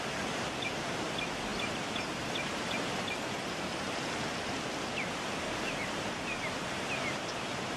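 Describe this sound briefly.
Waterfall rushing: a loud, steady roar of falling water, with a few faint high chirps now and then.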